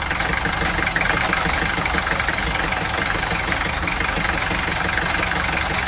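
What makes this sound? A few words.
boat engine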